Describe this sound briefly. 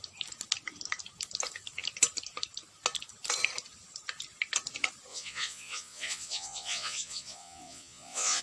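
Battered curry leaves frying in hot oil in a karai.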